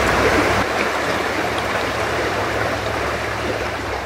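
A small river flowing, a steady rush of water that slowly fades out.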